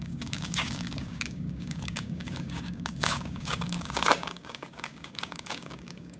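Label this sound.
foil wrapper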